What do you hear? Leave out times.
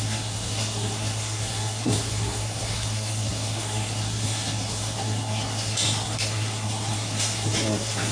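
Light knocks and scrapes of a kitchen knife against a plastic cutting board as fish fillets are cut, over a steady low hum and a faint steady tone. A short clatter of hard knocks.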